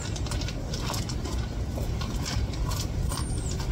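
Gravel crunching and clicking as weeds are pulled out of a gravel path by hand: irregular small crunches and ticks of shifting stones over a low steady rumble.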